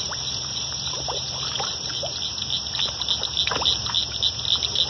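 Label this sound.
frogs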